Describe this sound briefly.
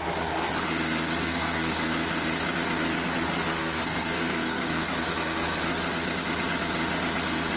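Hamilton Beach Bebe baby food maker's electric motor running steadily with its slicing blade spinning.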